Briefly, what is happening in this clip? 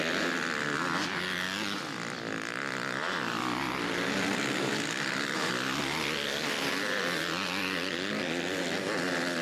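Motocross bikes racing.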